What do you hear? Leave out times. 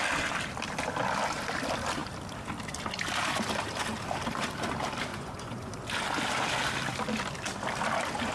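Water splashing and sloshing in uneven bursts, with trickling in between, as mud crabs are rinsed.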